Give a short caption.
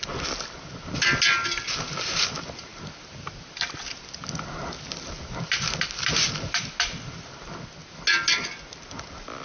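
A hiker's footsteps crunching through dry leaf litter and twigs on a forest path, with the clicks and knocks of a hiking pole. The steps are irregular, with several sharper knocks among them.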